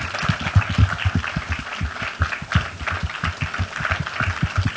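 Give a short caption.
Audience applauding: many hands clapping, dense and steady throughout.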